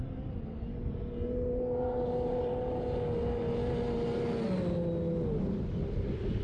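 Arctic Cat 1000 two-stroke snowmobile held at high throttle as it skims across open water, its engine note steady and loud, then dropping in pitch as it passes about four and a half seconds in.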